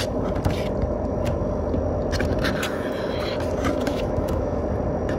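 Pages of an album's photo book being turned by hand: a few soft paper rustles and scrapes, over a steady low hum.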